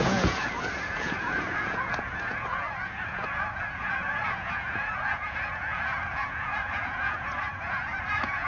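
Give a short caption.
A large flock of wild geese calling overhead, many overlapping honks in a continuous chorus.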